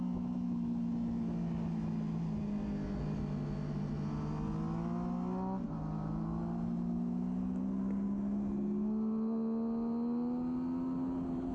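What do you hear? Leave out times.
A 600-class supersport motorcycle engine at racing speed, heard onboard.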